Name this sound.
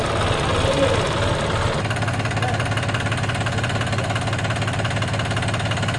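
tractor engine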